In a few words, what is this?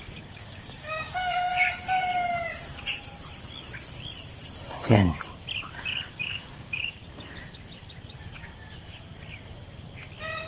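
rooster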